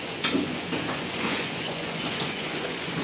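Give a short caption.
Sheep shed ambience: a steady rustling hiss from a flock of sheep feeding side by side at a trough of chopped green fodder.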